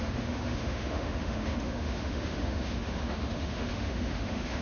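Wind buffeting the microphone outdoors: a steady low rumble with a hiss over it.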